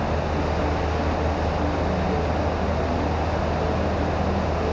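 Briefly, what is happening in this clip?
Cessna 152's four-cylinder Lycoming engine and propeller droning steadily in cruise, a constant low hum under rushing wind noise on the microphone.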